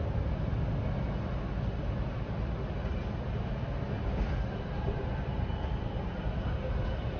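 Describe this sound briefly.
BART Legacy Fleet car running along the track, heard from inside the car: a loud, steady rumble of wheels and running gear, with faint high whines coming and going.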